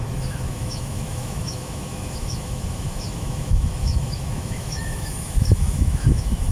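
Outdoor ambience: an irregular low rumble that swells louder about four seconds in and again near the end, with a faint high chirp repeating every half second or so.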